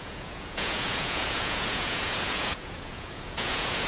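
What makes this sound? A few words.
TV static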